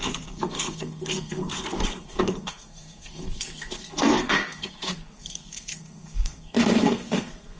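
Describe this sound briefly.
Small ratchet with a 1/2 socket clicking in quick runs as it undoes the two bolts holding the go-kart's rear brake to its mounting.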